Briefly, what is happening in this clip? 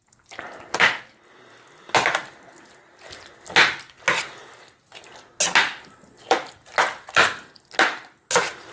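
A spoon stirring a thick rice, bean and sausage mix in a stainless steel pot, knocking and scraping against the pot's side and bottom in short sharp strokes.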